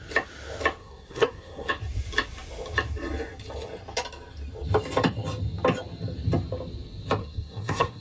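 Knife chopping okra pods on a cutting board: a string of sharp chops, roughly two a second.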